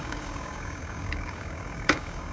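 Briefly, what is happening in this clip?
Small motorcycle engine running at a low idle.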